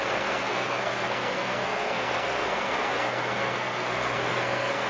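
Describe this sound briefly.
Case 1845C skid steer's diesel engine running steadily as the machine drives and turns.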